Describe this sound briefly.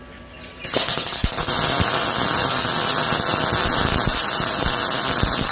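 MIG welding arc from an Arccaptain MIG200 at 170 amps with 0.9 wire and mixed shielding gas, running a bead on 3/16 steel: a steady, even crackle.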